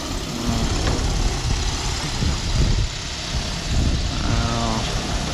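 DJI Agras T40 agricultural spraying drone's coaxial rotors running steadily as it hovers low overhead, coming down to land.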